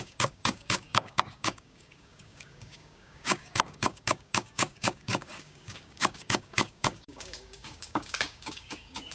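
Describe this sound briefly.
A cleaver chopping lemongrass stalks on a wooden chopping board.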